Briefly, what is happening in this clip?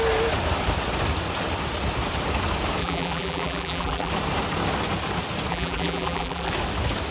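Heavy rain falling steadily on pavement and grass.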